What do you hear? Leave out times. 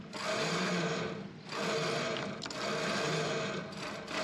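A staysail halyard being hauled up the mast in repeated pulls, the rope rasping as it runs through its block.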